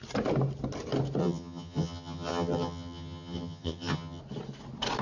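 Handling noise close to the microphone: a nylon jacket sleeve and hand rustling and scraping, with a few light knocks, as the arm reaches over the kayak seat.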